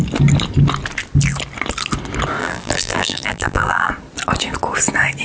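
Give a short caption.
Close-miked chewing and wet mouth sounds of someone eating shrimp fried rice, with many sharp clicks.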